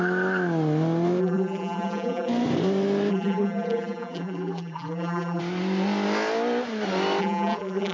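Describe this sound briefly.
Opel rally car engines, a Corsa S1600 among them, at full throttle, revving up and dropping pitch again and again as they shift through gears on a stage. Tyres squeal and a few sharp cracks are heard between the engine notes.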